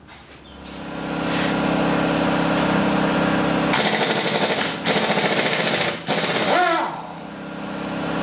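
Pneumatic impact wrench hammering on a Jeep Wrangler's wheel lug nuts, in two loud rattling runs of about a second each, a little after the middle. A steady mechanical hum runs beneath.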